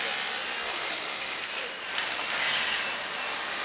L'Aquila, Piazza Duomo - 2017-05-22 11-Piazza Duomo
L'Aquila AQ, Italy, May 2017